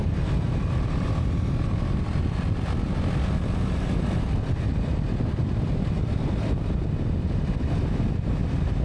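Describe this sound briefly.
Motorcycle underway heard from the rider's seat: engine running under a heavy low rumble of wind and road noise.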